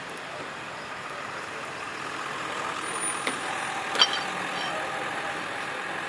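Pickup trucks and cars driving slowly past, a steady noise of engines and tyres, with two sharp clicks or clanks about three and a half and four and a half seconds in.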